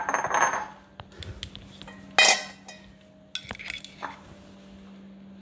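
Squeezed-out cucumber water poured from a bowl with a splash for about a second, then kitchen dishes and a metal bowl clattering: one loud ringing knock about two and a half seconds in and a run of lighter ringing clinks a second later.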